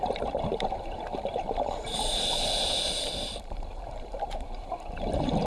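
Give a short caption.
Scuba diver breathing through a regulator underwater.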